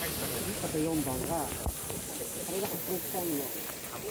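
Overlapping chatter of many spectators' voices with a steady high hiss, and one sharp click just under two seconds in.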